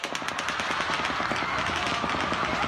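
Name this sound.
gunfire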